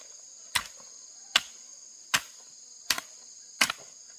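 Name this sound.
tool strikes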